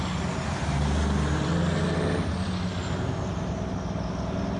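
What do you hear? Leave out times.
Diesel semi-truck engines pulling away and running up through the gears, their pitch climbing and dropping back at each shift, over passing road traffic. Several trucks go by in turn.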